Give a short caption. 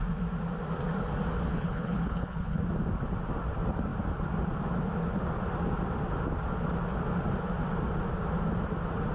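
Steady rush of wind over the onboard camera's microphone, mixed with the hum of road-bike tyres on pavement at racing speed.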